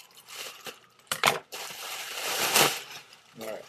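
Clear plastic packaging bag crinkling and crackling as it is handled and pulled open around a compressed plush pillow, in a run of loud bursts, the loudest about one and a half seconds in and near three seconds in.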